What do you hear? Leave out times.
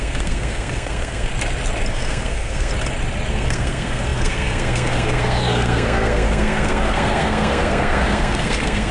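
Road traffic going by: a steady rumble of cars and trucks.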